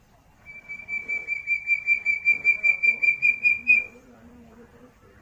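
Young Javan hill-partridge (puyuh gonggong) calling: a rapid series of whistled notes, about five a second, growing louder and slightly higher for some three seconds and ending on a stronger note.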